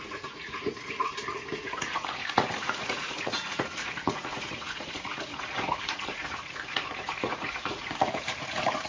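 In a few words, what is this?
frying meat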